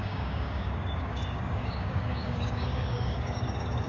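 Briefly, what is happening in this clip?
Steady low outdoor rumble with a few faint high bird chirps.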